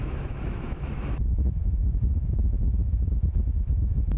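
Loud wind and road noise from a BMW K1600 touring motorcycle riding at highway speed. A bright rushing hiss cuts off about one and a half seconds in, leaving a heavy low wind rumble.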